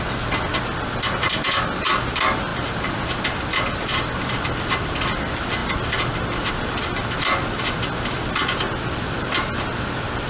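Phillips screwdriver tightening screws into a metal stand frame, giving faint, irregular clicks and ticks of metal on metal.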